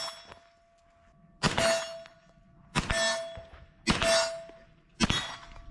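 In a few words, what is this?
gunshot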